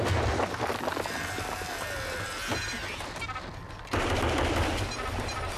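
Gunfire from an AK-pattern rifle, shots in quick succession, becoming loud and dense suddenly about four seconds in.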